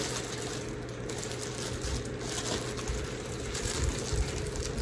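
Clear plastic bag rustling and crinkling irregularly as it is handled and opened, over a steady low hum.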